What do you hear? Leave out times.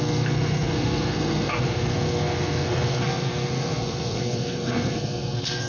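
A few light metallic clinks as a motorcycle exhaust pipe and muffler are handled and set into place.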